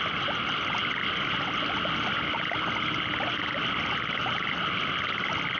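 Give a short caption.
A dense chorus of many frogs calling together in a steady massed trill.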